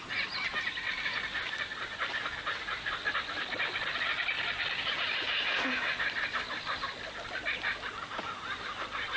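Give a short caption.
Forest ambience: a dense, unbroken chorus of wild animal calls with fast pulsing.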